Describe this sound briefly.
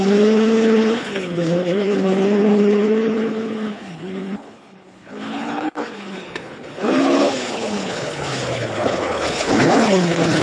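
Historic rally cars, Mk1 and Mk2 Ford Escorts among them, driven hard one after another on a loose gravel stage. The engines rev up and down through the gears as each car slides past, with gravel spraying from the tyres.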